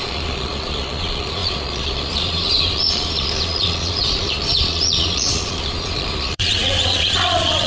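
Dozens of day-old chicks in crates peeping constantly, a dense chorus of short, high, falling cheeps, over a steady low hum.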